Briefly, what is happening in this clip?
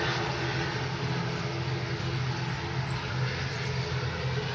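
A twin-engine jet airliner's engines running as it moves along the runway.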